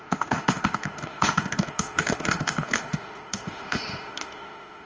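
Typing on a computer keyboard: a run of quick, uneven key clicks that thins out and stops about four seconds in.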